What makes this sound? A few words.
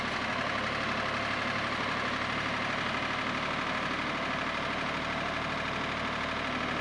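tractor engine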